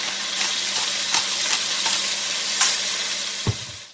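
Cubed beef sizzling as it browns in a stainless steel pot, a steady hiss with a few light clicks. There is a low thump near the end, and then the sound fades out.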